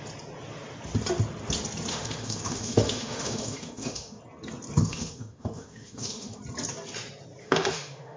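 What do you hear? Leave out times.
Kitchen tap running while greens are rinsed under the stream.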